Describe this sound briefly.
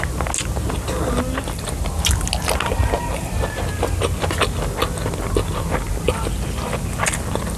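Close-miked chewing and small clicks of the mouth while eating string bean adobo and rice by hand, with fingers scraping food across the tray.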